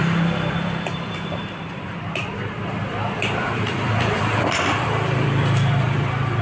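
A low, steady engine-like hum that dips and swells again, with several sharp clicks, the loudest about four and a half seconds in.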